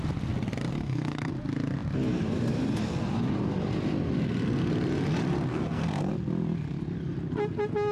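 Off-road motorcycle engines revving up and down hard. Near the end a horn sounds a steady note for about two seconds.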